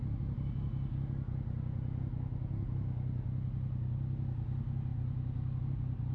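Yamaha MT-09's 890 cc inline-three engine running steadily through an Akrapovic exhaust, holding an even low pitch with no revving.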